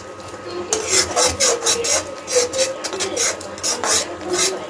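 A metal slotted spatula scraping and stirring thick masala around a kadhai in quick repeated strokes, about three a second. The stirring is constant to keep the freshly added curd from splitting.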